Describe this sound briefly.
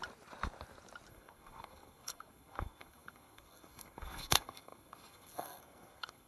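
Close-up handling noise of a fly rod and reel being worked by hand. Scattered clicks, taps and rustles of hands and line.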